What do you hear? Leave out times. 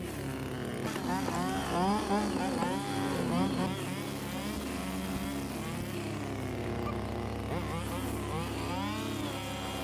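Stihl FS string trimmer running, its engine speed rising and falling repeatedly as the line cuts grass along an edge.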